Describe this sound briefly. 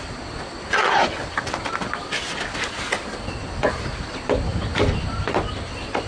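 Irregular knocks and taps.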